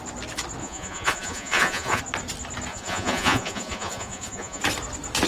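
Hooves knocking and scraping on a brick floor as a cow shifts and turns, a few scattered clicks with the loudest about one and a half seconds in, over a faint low steady tone.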